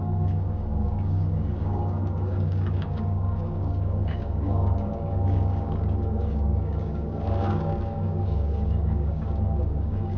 South End Ave, New York, NY, USA - Blue moon 2004
An on-site recording of the O+A installation Blue moon transforming the ambience around the small marina in real time with a resonance tube